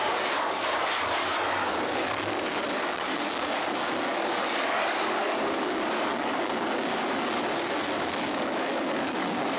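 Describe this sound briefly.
Avro Vulcan XH558's four Olympus turbojet engines making a loud, steady roar as the delta-wing bomber passes overhead and banks away.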